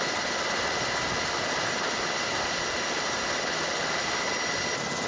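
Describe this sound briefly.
Steady helicopter noise heard from aboard the aircraft: an even rushing hiss with several steady high whines, its tone shifting slightly a few times.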